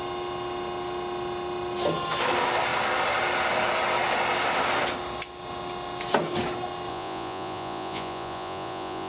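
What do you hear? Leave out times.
Hydraulic press brake (1986 Wysong Hydra-Mech, 20-ton) running with a steady humming pump while the ram is cycled.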